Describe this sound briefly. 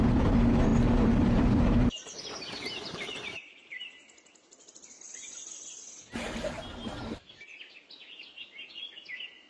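Small songbirds chirping and twittering in quick, high notes, heard in short snippets with abrupt cuts between them.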